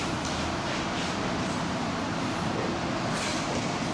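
Steady, even background hiss of room noise, with a few faint soft taps or rustles.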